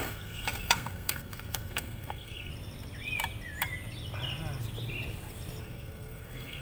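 Light clicks and knocks from an aluminium-plate folding table as it is unfolded and its support set in place, most of them in the first half, with faint birds chirping in the background.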